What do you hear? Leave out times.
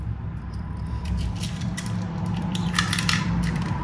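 A few light metal clicks and clinks from a hex screwdriver and small bolts being handled, over a steady low hum.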